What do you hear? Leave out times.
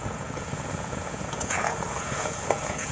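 Hog plum chutney boiling in a pan.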